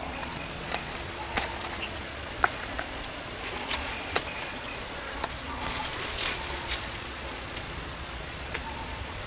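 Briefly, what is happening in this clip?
Insects shrilling steadily at one high pitch, with a few scattered sharp knocks.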